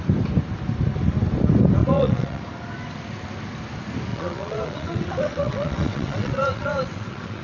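Roadside street noise: a vehicle's rumble is loud for the first couple of seconds, then dies down, leaving a steady traffic background with faint, indistinct voices talking.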